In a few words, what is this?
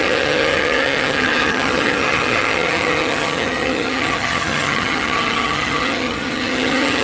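snowmobile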